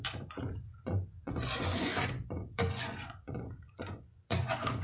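Metal ladle stirring thick tamarind gravy in an aluminium pan, scraping the pan in a series of uneven strokes, the longest about one and a half seconds in.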